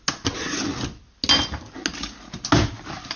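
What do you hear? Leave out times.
Cardboard box being opened and its packaging handled.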